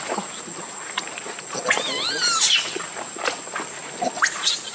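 Baby macaque squealing in short, high-pitched cries that rise and fall: one longer wavering cry about two seconds in and a few sharp squeals near the end, while its mother holds it down.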